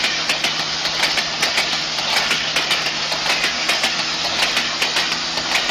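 Train coaches rolling past through floodwater: a loud, steady rush of water spraying up from beneath the train, with a rapid, uneven run of wheel clacks and a steady engine hum underneath.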